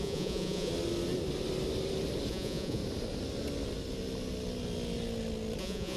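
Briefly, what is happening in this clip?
Onboard sound of a CG 300 racing motorcycle's single-cylinder four-stroke engine at race pace.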